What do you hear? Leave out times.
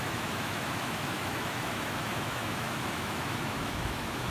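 Water of the Barwon River pouring over Buckley Falls, a rock cascade and weir: a steady, even rush of falling water.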